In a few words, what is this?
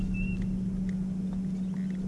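hum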